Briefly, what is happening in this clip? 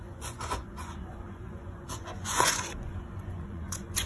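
A knife scraping and slicing through raw carrots on a wooden cutting board, in irregular strokes.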